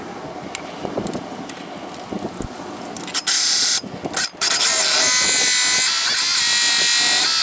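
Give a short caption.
Porter-Cable cordless drill running in reverse, spinning a reel mower's blade reel against its bedknife coated with lapping compound: a steady high whine with a scraping hiss as the blades are back-lapped sharp.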